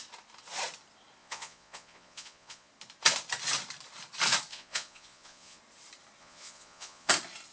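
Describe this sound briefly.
Irregular small clicks, taps and clatter of a laptop's plastic case being taken apart with a small screwdriver: screws being worked, covers and parts handled and set down, with several quick flurries of clicks.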